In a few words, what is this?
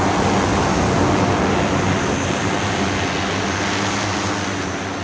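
multirotor aircraft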